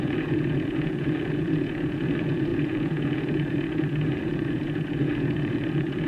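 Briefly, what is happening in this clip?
Steady low rumble and hum from a bicycle ride at walking pace, picked up by a bike-mounted camera's microphone, even throughout with no distinct clicks or knocks.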